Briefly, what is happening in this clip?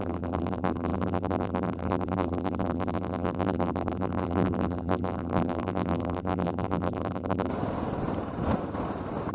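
Steady engine and road noise of a vehicle on the move, slowly growing a little louder through the stretch.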